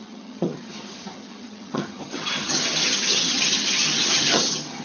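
Two light knocks, then a kitchen tap runs for about two seconds and is turned off.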